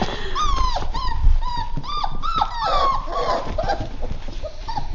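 Five-week-old Labrador puppies whining, a quick run of short high-pitched cries, several a second, each dropping in pitch at the end.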